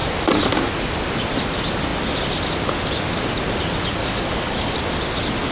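One sharp knock about half a second in, with a smaller tick a few seconds later, over a quiet outdoor background with faint high chirps throughout.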